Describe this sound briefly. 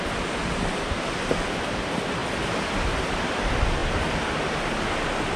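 Steady outdoor background noise.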